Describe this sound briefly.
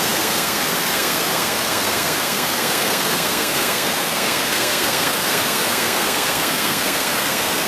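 Steady rushing water: an even, unbroken hiss that holds the same level throughout.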